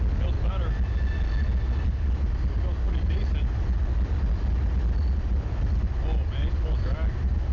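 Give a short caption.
Loud, steady low rumble of wind on the microphone over a flowing river.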